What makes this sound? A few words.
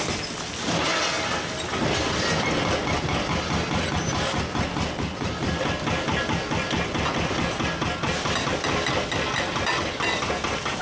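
hydraulic breaker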